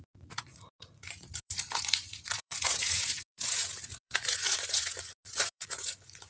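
Plastic shrink-wrap being torn and peeled off a CD jewel case, crinkling in irregular bursts.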